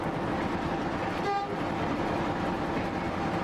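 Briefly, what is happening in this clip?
Walker diesel railmotor running along the track, heard from the front cab: a steady engine drone with constant tones over the rumble of the wheels on the rails.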